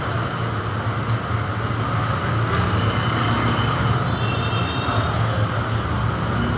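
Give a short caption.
Steady background rumble and low hum of room ambience.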